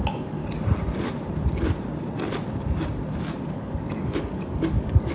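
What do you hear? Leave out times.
A person chewing a mouthful of Cap'n Crunch Strong Berry sweetened oat-and-corn cereal in milk.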